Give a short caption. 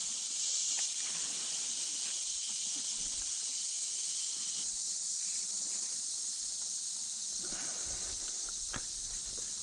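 Steady high-pitched drone of an insect chorus in marsh reeds.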